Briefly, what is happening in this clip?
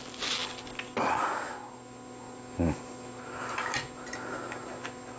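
Handling noise from a microphone boom-arm fitting being screwed on and tightened by hand: scattered small clicks and rubbing of plastic and metal parts.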